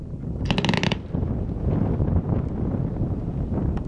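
A 9-shot 'Z' fireworks cake of green strobe willow comets going off, with a low rumble under it. About a second in comes a quick, rattling run of crackles, and a few fainter crackles come near the end.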